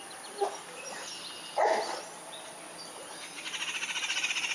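A dog gives one short yelp about two seconds in. Near the end a rapid, high-pitched trill of about ten pulses a second runs for around two seconds.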